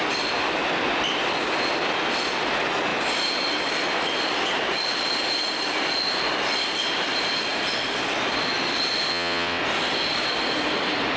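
New York City subway train running through a tunnel: a steady loud rumble of wheels on rail, with a high wheel squeal that comes and goes.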